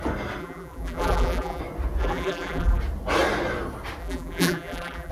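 A person breathing hard, several separate heavy breaths in and out, as they recover during a rest after push-ups.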